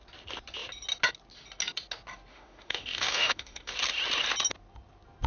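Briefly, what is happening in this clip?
Metal tools clinking and tapping.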